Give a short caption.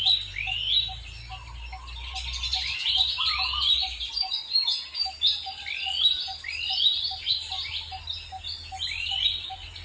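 Birds calling in a dense chorus.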